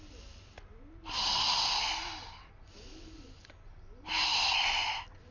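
A woman's forceful open-mouthed exhalations in yoga lion's pose (simhasana): two long breathy "haa" breaths out, each lasting about a second, with quieter in-breaths through the nose between them.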